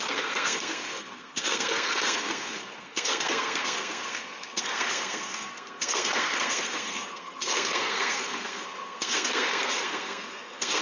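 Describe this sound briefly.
Vertical powder sachet packing machine running in a steady cycle.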